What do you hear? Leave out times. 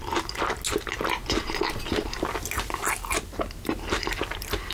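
Close-miked eating: repeated biting and chewing with many sharp crackly clicks.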